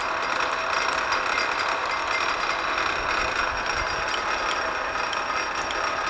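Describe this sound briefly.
Metal lathe running steadily with its chuck spinning.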